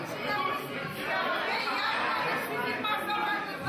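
Many people talking at once in a large hall: crowd chatter with no single voice standing out.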